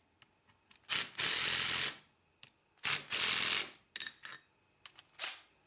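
DeWalt 12-volt cordless driver running in short bursts, about a second each, as it snugs down the Allen-head bolts of a clutch basket's support plate. It runs twice, then briefly once more near the end, with small metal clicks between bursts.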